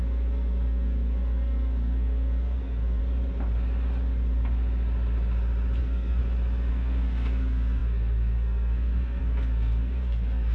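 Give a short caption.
Hyundai HX145 excavator's diesel engine running steadily under hydraulic working load, heard from inside the cab.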